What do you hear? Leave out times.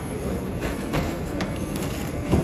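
Pizza cutter wheel rolling through a baked crust and clicking against an aluminium sheet pan.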